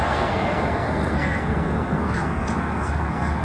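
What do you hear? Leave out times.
Steady outdoor background noise with a low hum, and a few faint bird calls.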